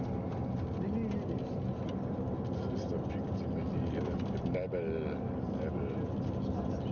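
Engine and road noise inside a moving vehicle: a steady low drone, with brief murmured words about four and a half seconds in.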